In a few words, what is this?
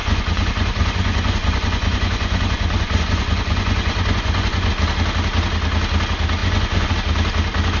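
motorcycle engine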